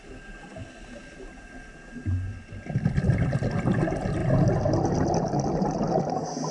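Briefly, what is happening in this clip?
Scuba diver breathing through a regulator underwater: a quieter stretch.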